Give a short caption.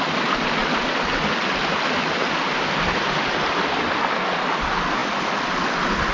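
Shallow creek water running over rocks: a steady rushing hiss.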